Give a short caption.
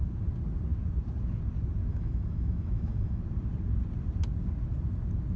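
Steady low rumble of an Airbus A380's engines and rushing air, heard inside the upper-deck cabin as the airliner climbs out after takeoff.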